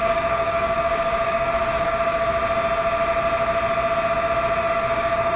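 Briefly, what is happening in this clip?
Small 40 mm San Ace 40 cooling fans of a Dell CS24-SC 1U server, only two of the four fitted, running at high speed with a loud, steady high-pitched whine and rushing air while both Xeon CPUs are under full Prime95 load.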